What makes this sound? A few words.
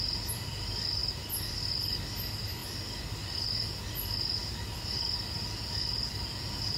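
insects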